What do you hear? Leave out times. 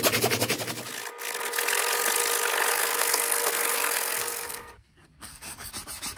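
Sandpaper rubbed by hand over a carved wooden lure body in quick back-and-forth strokes.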